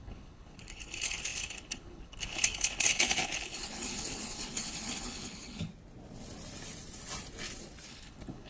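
Chocolate chips rattling and clicking against a small glass bowl as they are tipped into cake batter. This is followed by the softer scrape and squelch of a wire whisk folding them into the thick batter.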